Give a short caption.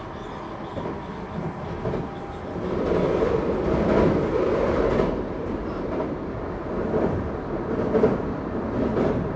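Eidan 05 series (N05) subway train running between stations, heard from inside the car.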